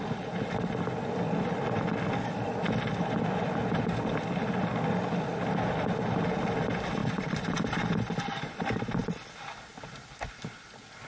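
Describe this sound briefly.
Mountain bike riding fast down a gravel trail: tyres crunching over loose stones and the bike rattling, with many sharp knocks over bumps.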